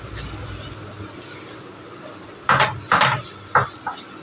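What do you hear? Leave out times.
Wooden spatula stirring and scraping grated carrot, ghee and sugar around a nonstick pan.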